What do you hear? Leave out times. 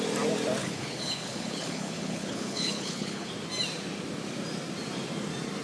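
Outdoor ambience.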